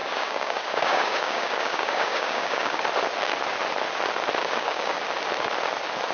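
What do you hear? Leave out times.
Old-recording surface noise.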